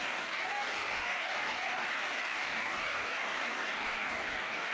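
Audience applauding steadily, many hands clapping at once. One sharp single clap close to the podium microphone right at the start.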